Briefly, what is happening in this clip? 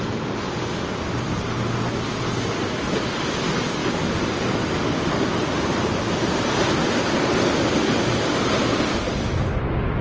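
Wind buffeting the microphone over the rush of surf and boat wake, a steady noise with no clear engine note.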